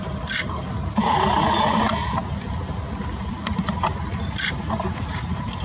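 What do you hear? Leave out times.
Small birds chirping in short, high, scattered calls over faint outdoor background noise.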